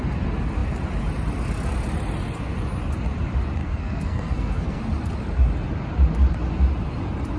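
Road traffic: cars passing on a multi-lane road in a steady wash of engine and tyre noise. From about five seconds in there are several short low thumps on the microphone.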